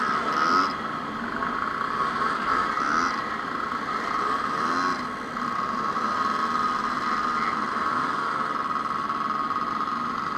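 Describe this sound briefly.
Two-stroke engines running steadily, with a constant high-pitched whine and some rising and falling engine notes underneath.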